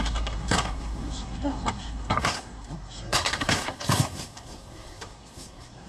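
Knocks and scuffs of a person clambering in through a window over a brick sill, with a cluster of sharp knocks in the middle.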